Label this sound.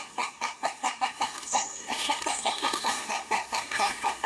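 chicken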